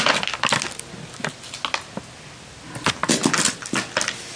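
Light crinkles and clicks of plastic candy packets being handled, in two clusters: one near the start and one about three seconds in.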